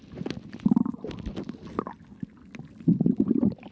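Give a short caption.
Muffled underwater sound picked up by a submerged camera: irregular gurgling and sloshing of water, with many short knocks from the camera being moved and handled in the water.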